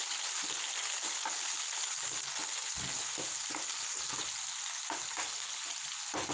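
Chopped tomatoes and onions sizzling steadily in hot oil in a non-stick pan, stirred with a steel spoon that scrapes and clicks against the pan now and then.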